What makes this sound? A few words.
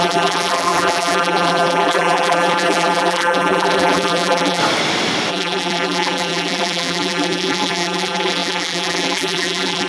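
ambience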